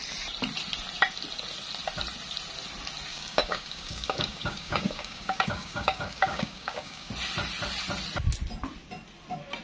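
Chicken pieces sizzling in hot oil in a clay frying pan, with a wooden spatula scraping and knocking against the pan as they are stirred. The sizzle is strongest at the start and again about seven seconds in, easing off near the end.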